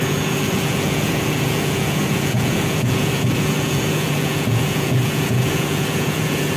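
Steady mechanical hum with a faint steady whine running under it.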